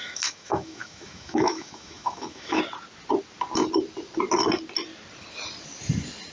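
Irregular metal clinks and knocks of a tractor hydraulic control valve being taken apart by hand, its end cap and spools lifted out for a new seal kit. The knocks are loudest and closest together a little past halfway.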